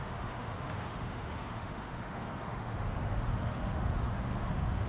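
Steady rumble of road traffic, growing a little louder in the second half.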